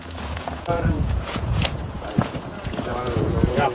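People's voices calling out over the scattered knocks and footsteps of firefighters moving with their gear over rough ground.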